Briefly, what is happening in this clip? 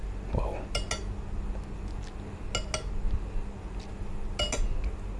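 Tableware clinking against a glass soup bowl.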